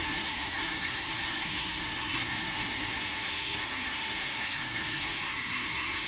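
FPV drone's electric motors and propellers whining steadily, recorded on its onboard GoPro. The pitch dips and recovers briefly about three and a half seconds in.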